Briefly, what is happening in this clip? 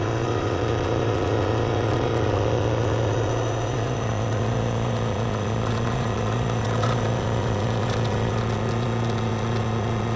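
Nespresso Essenza Mini espresso machine's 19-bar pump humming steadily while it brews a lungo, pushing coffee through the capsule into the cup.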